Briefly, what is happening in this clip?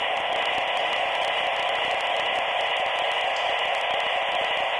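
Steady static-like hiss throughout.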